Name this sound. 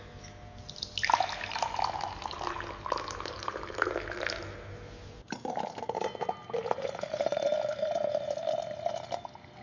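liquid pouring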